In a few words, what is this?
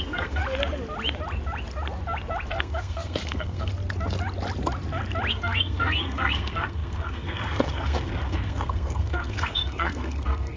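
carp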